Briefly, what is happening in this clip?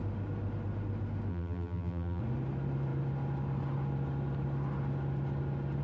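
Volvo B9TL bus's six-cylinder diesel engine heard from inside the bus, working hard at high revs climbing a steep hill.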